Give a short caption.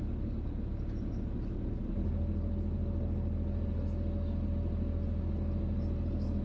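Tour boat's motor running with a steady low rumble.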